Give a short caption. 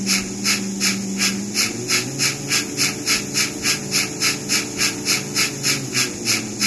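ESU LokSound v4.0 decoder's steam-locomotive sound played through a model's small speaker.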